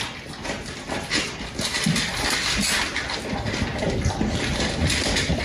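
Two red-nose pit bull puppies eating dry kibble from their bowls: faint, irregular crunching and clicking as they chew.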